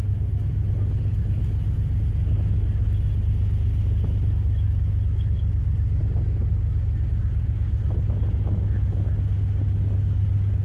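Steady low drone of a high-speed ferry's engines under way at speed, with no change in pitch or level.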